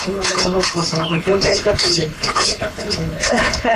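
A metal spoon stirring chicken frying with garlic in a metal pot: repeated sharp scrapes and clinks against the pot, over a light sizzle.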